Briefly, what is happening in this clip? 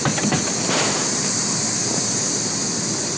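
Steady high-pitched chirring of crickets.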